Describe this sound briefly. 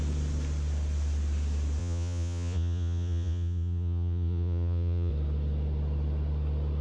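Steady, deep hum of an idling diesel train engine, running unchanged throughout.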